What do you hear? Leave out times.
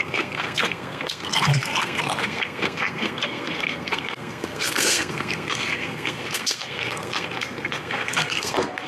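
A person chewing a mouthful of food close to the microphone: a dense run of short wet smacks and clicks, on and off.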